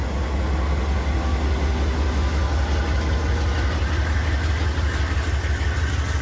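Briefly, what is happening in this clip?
Amtrak passenger train rolling past close by: a diesel locomotive's low engine rumble and the cars' wheels running over the rails.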